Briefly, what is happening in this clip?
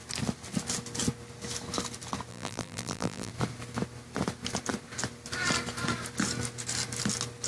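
Golden Retriever puppy chewing on a plastic toothbrush: irregular clicks and scrapes of teeth on the plastic, with wet mouth sounds.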